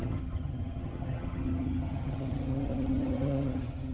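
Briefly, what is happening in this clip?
Volvo excavator's diesel engine and hydraulics running under load, heard from inside the cab as a steady low rumble with a hum that swells and eases as the boom and bucket are worked.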